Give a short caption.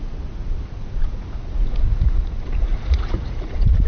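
Kayak paddling: paddle strokes splashing and dripping in calm lake water, with occasional knocks, over a low rumble.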